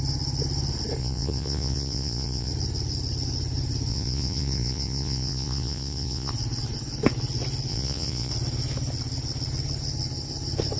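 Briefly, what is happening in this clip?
Steady high-pitched chirring of field insects.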